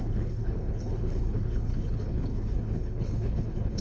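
Steady low hum of a car's engine idling, heard from inside the cabin, with a couple of faint clicks.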